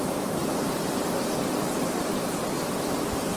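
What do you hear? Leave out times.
Steady, even background hiss.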